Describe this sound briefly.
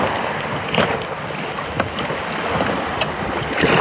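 Sea kayak on the move.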